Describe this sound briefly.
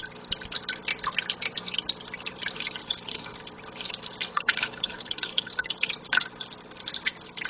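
Small terrarium waterfall trickling over rock, with constant irregular drips and splashes. A steady low hum runs underneath.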